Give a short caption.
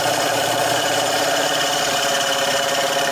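Wood lathe spinning a rippled sycamore blank while a scraper cuts across its face: a steady scraping cut over the lathe's running hum.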